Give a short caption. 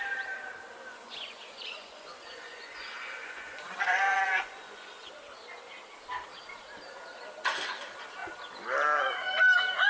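Farmyard animal sounds: chickens clucking and calling.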